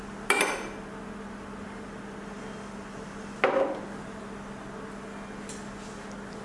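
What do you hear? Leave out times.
Metal tools and cable lugs clinking against a screw terminal block as supply leads are fastened with a screwdriver.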